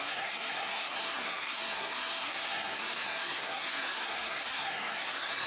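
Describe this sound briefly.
Corded electric drill boring into the wall, running steadily at full speed.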